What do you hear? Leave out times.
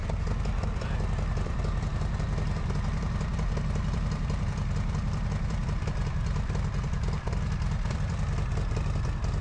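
Harley-Davidson Sport Glide's Milwaukee-Eight 107 V-twin, fitted with an S&S cam, idling steadily through its stock exhaust with modified mufflers.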